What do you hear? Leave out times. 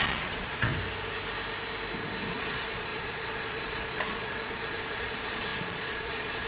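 Automatic eight-head gear-pump liquid filling machine running.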